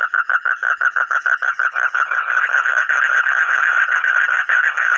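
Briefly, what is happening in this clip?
Frog calling.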